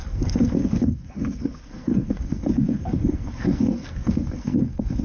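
Wind buffeting the microphone in uneven gusts, over water slapping against a small boat's hull.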